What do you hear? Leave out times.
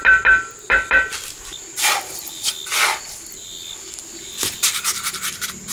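Bricklaying with a steel trowel: quick runs of sharp taps, each with a short metallic ring, as bricks are knocked down into wet cement mortar, three runs in all. Between them come scrapes of the trowel spreading and cutting off mortar.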